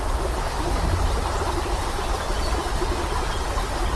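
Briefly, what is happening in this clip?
Shallow creek water running steadily over rocks, a constant trickling babble, with faint short high chirps scattered through.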